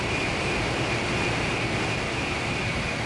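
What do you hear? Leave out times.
E6 Komachi and E5 Hayabusa Shinkansen trains, coupled, passing through a station at high speed without stopping: a rush of air and rail noise with a steady high whine.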